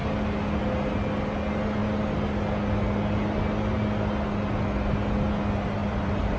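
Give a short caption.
A steady low mechanical hum over a constant rumble.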